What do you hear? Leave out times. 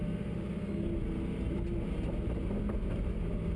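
John Deere 75D excavator's diesel engine running steadily while the hydraulics work the boom and bucket, heard from inside the cab.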